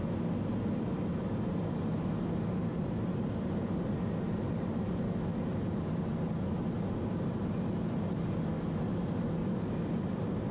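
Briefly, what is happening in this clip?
Cabin noise of a Cessna P210 Silver Eagle in flight: its Rolls-Royce turboprop engine and propeller give a loud, steady drone, heaviest low down, with a faint steady high tone above it.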